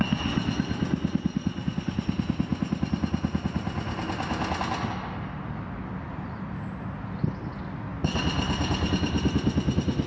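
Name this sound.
hydraulic breaker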